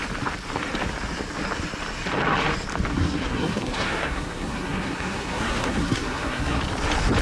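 Wind buffeting the microphone over the rumble and rattle of an electric mountain bike riding a rough trail, louder near the end.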